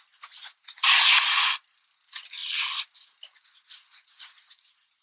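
Yarn and stuffed crocheted pieces rustling and rubbing as they are handled and stitched together with a crochet hook, with two louder hissing rubs, one about half a second in and one near two and a half seconds in.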